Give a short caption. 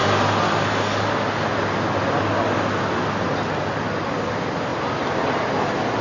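City street ambience.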